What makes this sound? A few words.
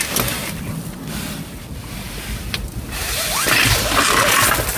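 footsteps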